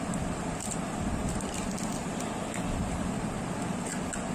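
A few faint, sharp clicks of an egg being cracked and its shell handled over the mixing bowl, over a steady background hum.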